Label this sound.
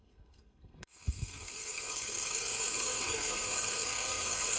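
water tap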